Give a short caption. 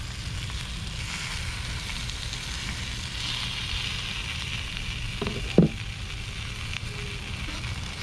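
Thick steak and steak fries sizzling on a hot Blackstone griddle, a steady high hiss throughout. A few sharp clicks come from the metal spatula and knife against the steak and the griddle top.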